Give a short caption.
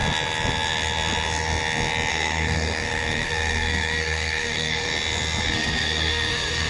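Steady road noise and wind rushing past the microphone from a vehicle moving along a highway, with an engine running underneath as a low rumble.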